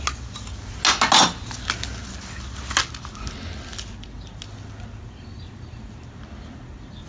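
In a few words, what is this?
paper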